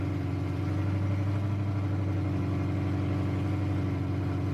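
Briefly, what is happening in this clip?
Ford Coyote 5.0 L V8 cold start.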